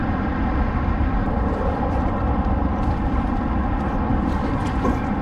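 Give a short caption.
Steady hum of road traffic.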